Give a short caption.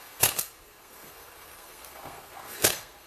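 Paintball markers firing.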